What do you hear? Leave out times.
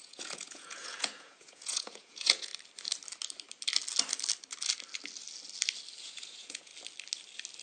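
Fingernails picking and scraping at an adhesive seal sticker on a printed cardboard box, making irregular small clicks, scratches and short tearing scrapes. The sticker has been stuck on a long time and peels off badly.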